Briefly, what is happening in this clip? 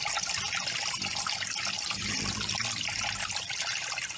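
Small backyard waterfall trickling steadily over stacked stones into a shallow pebble-lined pool.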